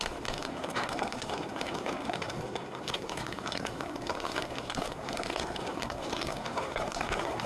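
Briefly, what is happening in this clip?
Wood fire burning in a fireplace.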